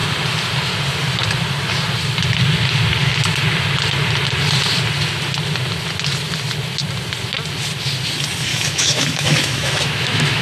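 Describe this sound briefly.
Steady outdoor background noise with scattered small clicks and rustles from hands wrapping a shock leader around braided line in an FG knot.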